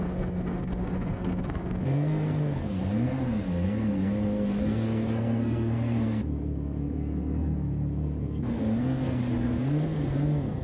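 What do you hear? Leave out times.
Yamaha WaveRunner jet ski engine running at speed over a rush of wind and water.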